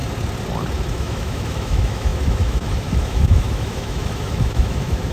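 Low rumble of a vehicle engine idling, growing uneven and stronger from about two seconds in.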